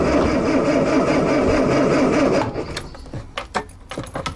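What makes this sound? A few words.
starter motor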